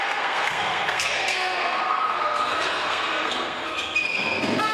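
Volleyball rally in a sports hall: sharp slaps of the ball being played and players' feet on the court floor, with shouts and calls from players and spectators over the echoing hall.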